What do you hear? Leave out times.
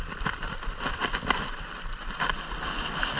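Spinning reel being cranked to bring in a hooked fish, with scattered irregular clicks and handling knocks over a low wind rumble on the microphone.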